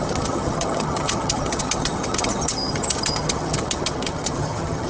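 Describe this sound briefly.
Woodland ambience: a steady hiss of wind with scattered sharp crackling clicks and thin, high, brief bird calls.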